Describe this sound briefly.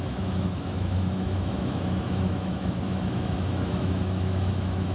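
Small propeller plane's engine and propeller running at takeoff power, heard inside the cockpit. A loud, steady drone with a deep hum, held through the takeoff roll and climb.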